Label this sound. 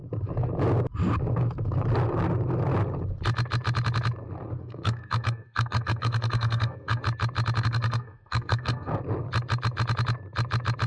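paintball gun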